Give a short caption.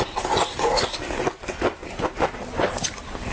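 Close-miked chewing of cooked octopus tentacle: dense, loud, wet, sticky mouth clicks and smacking.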